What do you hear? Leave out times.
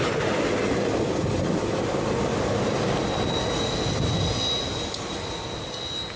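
A Budd rail diesel car set (RDC-3 and RDC-1) passing close by and running away.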